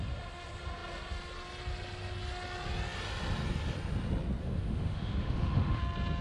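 OMPHOBBY M4 Max electric RC helicopter in flight: a steady whine from its motor and rotors, several tones held together with the pitch shifting slightly, over a low rumbling noise.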